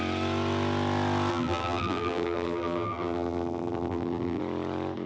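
Harley-Davidson V-twin motorcycle engine running under load as the bike rides along, with brief breaks in the note about a second and a half and three seconds in and the revs falling near the end.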